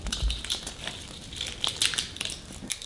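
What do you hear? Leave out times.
Irregular crinkling and crackling handling noises: a string of sharp clicks and short rustles at uneven intervals.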